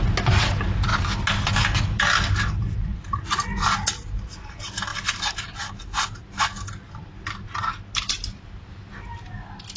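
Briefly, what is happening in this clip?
Cardboard box and plastic lamp being handled.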